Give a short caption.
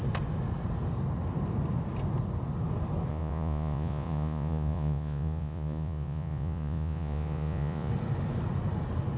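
Car pulling away and driving along a street, heard from inside the cabin.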